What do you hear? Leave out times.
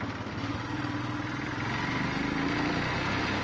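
Royal Enfield Himalayan motorcycle's single-cylinder engine running steadily under way.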